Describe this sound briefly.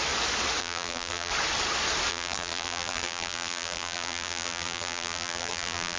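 Shallow woodland stream running over stones, a steady rush of water.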